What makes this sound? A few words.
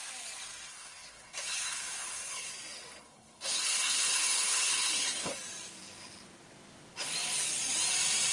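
electric drill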